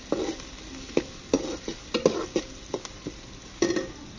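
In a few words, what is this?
cow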